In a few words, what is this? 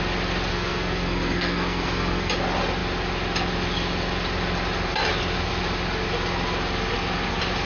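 frying pan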